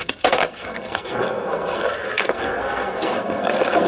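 Skateboard clacking sharply against the asphalt a couple of times about half a second in, then its urethane wheels rolling steadily over rough pavement, with one more sharp click midway.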